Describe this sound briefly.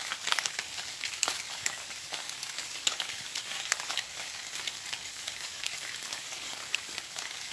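Rain falling on tree leaves in a wood: a dense hiss of many drops with sharp single ticks among them.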